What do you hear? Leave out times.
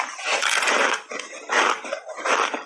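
Close-miked biting and chewing of refrozen ice chunks coated in matcha and milk powder: rapid, irregular crunches.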